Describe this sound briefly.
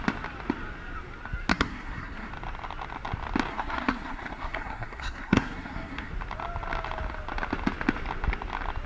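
Aerial fireworks shells bursting in quick succession: a steady string of bangs and crackles.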